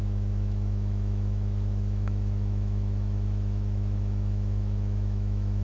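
Steady low electrical hum: a stack of constant low tones, unchanging, with no other sound.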